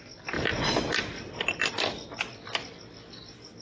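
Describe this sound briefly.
Sticks of chalk clattering and clicking onto a wooden tabletop as they are tipped out of a cardboard box, with the box being handled in between.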